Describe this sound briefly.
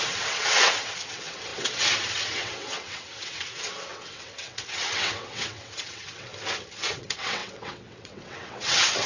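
Combustible material (dry leaves and paper) burning in a raku kiln, crackling and hissing in irregular flaring bursts that rise and fall. The fire is starving the stoneware glazes of oxygen: the reduction step that brings out metallic colours.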